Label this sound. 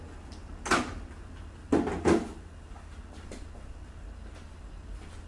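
hair dryer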